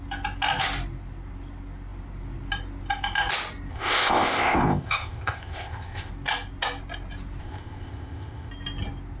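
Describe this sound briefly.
Aluminium centrifuge mold plates and their metal pins being handled.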